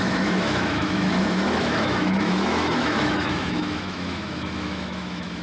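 Motor vehicle engine revving, its pitch rising and falling, under a wide rushing noise, easing off toward the end.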